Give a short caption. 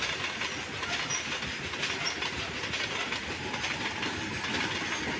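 Electric freight locomotive's horn sounding two blasts.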